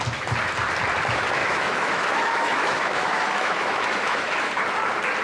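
A class applauding together: many hands clapping at once in a steady wash.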